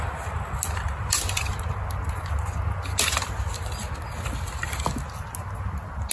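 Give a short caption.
Dry wooden branches snapping as they are broken by hand for firewood.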